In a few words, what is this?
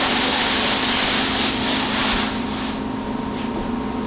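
scraping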